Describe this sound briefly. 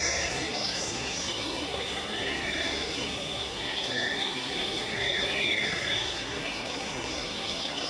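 Woodland songbirds singing and calling, several short warbled phrases overlapping, over a faint steady low hum.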